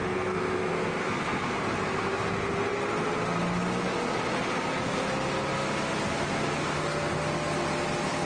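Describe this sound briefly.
A boat's engine running under way, over a constant rush of water and wind.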